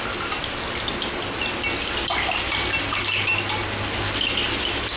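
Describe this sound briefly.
Wire whisk beating milk and egg in a glass bowl: irregular clinks and ticks of the wires against the glass, some with a short ring.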